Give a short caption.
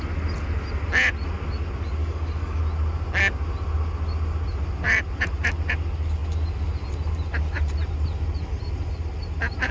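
Ducklings peeping inside a storm drain.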